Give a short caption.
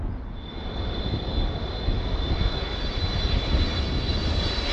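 Boeing 777 freighter's twin GE90 turbofans on final approach.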